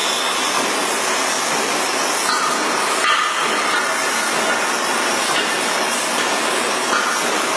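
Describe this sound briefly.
Large heavy-duty lathe turning a big steel cylinder: steady, loud machining noise from the cutting and the machine, with a few faint knocks.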